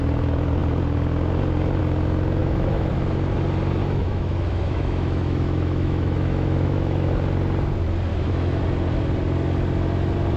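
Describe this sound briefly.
A 1967 Triumph Bonneville T120's 650 cc parallel-twin engine running steadily under way, its pitch drifting up and down a little with the throttle. It is heard on board from a helmet camera, over a steady rush of wind and gravel road noise.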